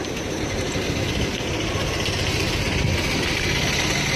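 Street traffic: motor vehicle engines running steadily, with a motorcycle close by.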